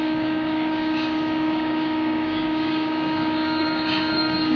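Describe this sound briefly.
Hydraulic rubber moulding press running.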